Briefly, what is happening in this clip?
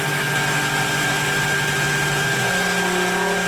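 CNC router's air-cooled spindle running at speed with a steady whine, while the stepper motors hum as the gantry carries the bit over the plywood.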